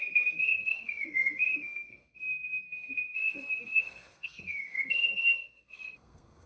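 A woman whistling a tune, one high line of notes stepping up and down in pitch, that stops about five and a half seconds in.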